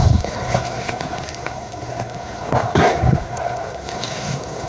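Clicks and knocks of hands working on a couch's metal zigzag springs and wooden frame: a clatter at the start, a single sharp click a little past halfway, then a few quick knocks.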